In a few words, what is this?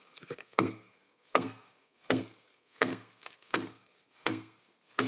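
axe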